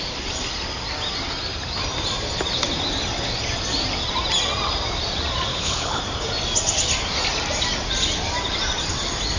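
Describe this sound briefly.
Bird ambience.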